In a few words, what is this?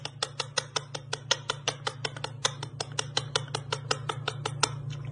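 parakeet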